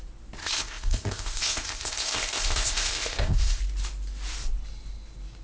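Plastic shrink-wrap being torn off a sealed trading-card box and crumpled: a run of crackling, rustling tears lasting a few seconds, with a low steady hum underneath.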